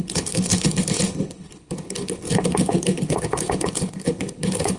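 A metal lock pick clicking and scraping against the pins of an old, patinaed pin-tumbler lock as it is worked in the keyway under tension, with a run of sharper clicks, several a second, in the second half.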